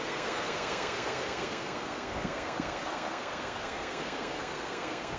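Wind blowing in a steady rush, with occasional low buffets on the microphone.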